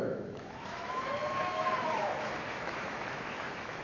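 Audience applauding a graduate, with one drawn-out cheer rising and falling in pitch from about one to two seconds in.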